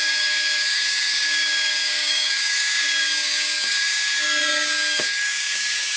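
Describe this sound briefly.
Handheld trim router running steadily with a high whine as it cuts shallow grooves into a softwood pallet-board top.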